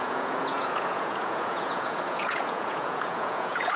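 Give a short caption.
Steady wash of sea surf with bird calls over it.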